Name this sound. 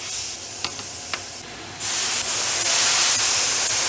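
hiss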